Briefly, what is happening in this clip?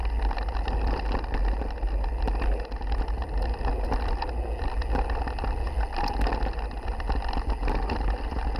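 Mountain bike ridden fast over a grassy and dirt trail: a steady low rumble of wind and ride vibration on the handlebar-mounted camera, with frequent clicks and rattles as the bike jolts over bumps.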